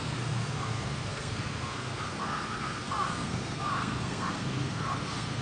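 Birds outdoors giving a series of short, repeated calls over a steady low hum.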